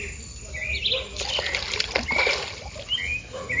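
Birds chirping: short, arching chirps repeated several times, over a low steady background rumble.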